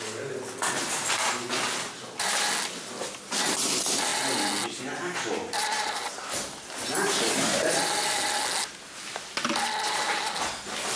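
Indistinct voices mixed with irregular scuffing and handling noise.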